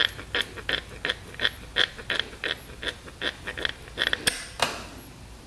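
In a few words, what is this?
piston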